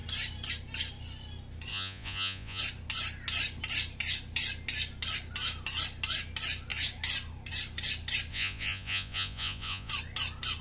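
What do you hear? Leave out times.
A serrated kitchen knife being sharpened on a tapered sharpening rod.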